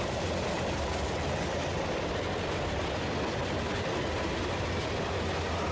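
Freight train cars, lumber-laden centerbeam flatcars and then tank cars, rolling past close by with a loud, steady noise of steel wheels on rail.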